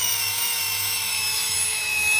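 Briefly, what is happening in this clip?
Electric facing tool of a Ritmo butt fusion machine running, its rotating cutter disc shaving the ends of the clamped plastic pipe.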